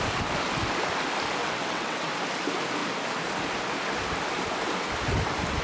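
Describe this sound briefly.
Steady rush of flowing river water over rocks.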